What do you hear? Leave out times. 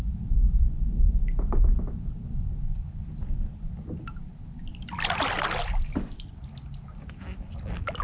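Kayak paddling on a slow river: paddle strokes splashing and dripping in stretches, with a few sharp knocks of the paddle against the hull. A steady high-pitched drone runs underneath.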